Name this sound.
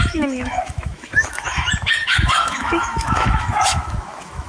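dog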